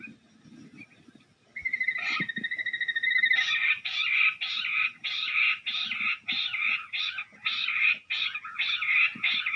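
Jungle bush quail calling: a fast trill starts about two seconds in, then gives way to a long run of harsh, evenly repeated calls, a little over two a second.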